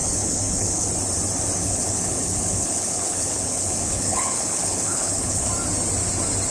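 A chorus of cicadas drones in a steady, unbroken high-pitched buzz.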